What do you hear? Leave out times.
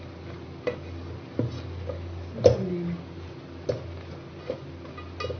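Wooden spoon stirring mutton and tomatoes frying in an aluminium pot, sizzling.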